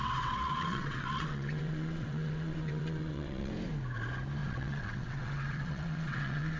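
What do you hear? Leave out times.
Nissan S13's stock turbocharged SR20DET engine heard from inside the cabin, revving up and down over and over while drifting. The tyres squeal in three long stretches, with fainter squealing in between.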